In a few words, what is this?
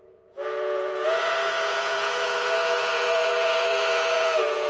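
steam whistle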